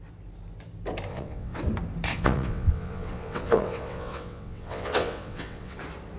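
Irregular light clicks and knocks: a door's handle and latch working as the door opens, then footsteps and handling knocks on a hard floor.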